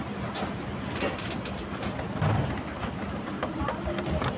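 Handling noise from a radio-cassette player's tape mechanism being gripped and lifted in its plastic cabinet: one dull knock about halfway through, then a few light clicks near the end.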